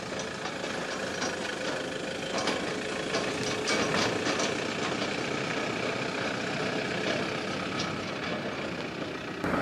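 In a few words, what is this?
truck engine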